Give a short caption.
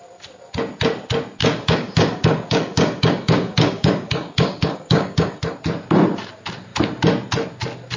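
Stone pestle pounding sliced onion, garlic and dried anchovies in a stone mortar.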